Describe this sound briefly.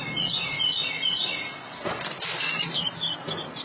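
American robin nestlings begging with rapid high chirps as an adult robin flutters in and lands at the nest.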